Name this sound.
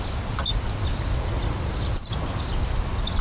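swing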